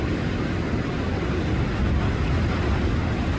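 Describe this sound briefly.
Heavy sea surf breaking over rocks: a continuous rush of churning water.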